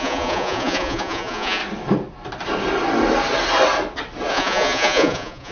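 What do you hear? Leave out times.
Metal combination plane with a moulding cutter being pushed along the edge of a wooden board, cutting a decorative profile.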